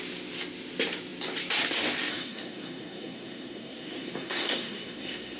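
Handling noise: a few light knocks and clatters as things are picked up and set against the plastic tote, the loudest about one and a half seconds in and another later on, over a faint steady hum.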